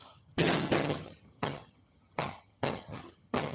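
Fireworks going off: a string of sharp bangs, about one every second or less, each with a short echoing tail, and a quick run of pops about half a second in.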